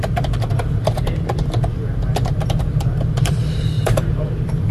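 Typing on a computer keyboard: a quick, uneven run of key clicks that thins out after about three and a half seconds, with one louder keystroke about four seconds in, over a steady low hum.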